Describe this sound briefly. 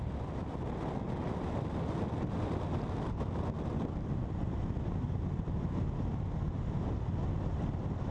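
Touring motorcycle engine running at road speed.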